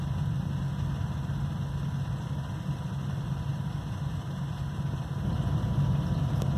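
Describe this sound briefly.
Steady low mechanical hum, like a small motor running, with a faint steady high tone above it.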